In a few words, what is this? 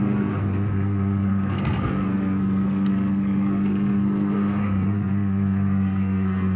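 car engine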